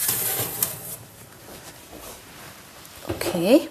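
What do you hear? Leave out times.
Oven door being opened and a baking tray of scones handled: a few sharp clacks and knocks.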